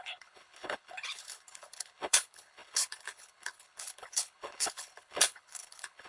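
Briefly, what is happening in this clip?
Bostitch 18-gauge pneumatic brad nailer firing one-inch brads to tack crown molding onto a bookcase.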